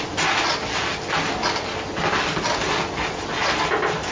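Dry tobacco leaf crinkling and rustling softly under the fingers, in irregular small scrapes, as a filler bunch is folded and laid into a hand cigar-rolling machine.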